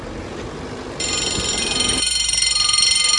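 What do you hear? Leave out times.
An electric train approaches with a low rumble and hum.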